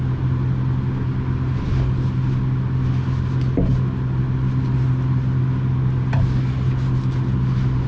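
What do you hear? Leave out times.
Steady low mechanical hum of a running motor, even in pitch and level throughout.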